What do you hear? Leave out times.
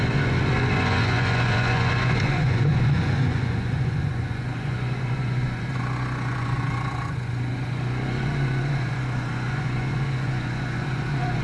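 Quad bike (ATV) engine running as it rides along a muddy track.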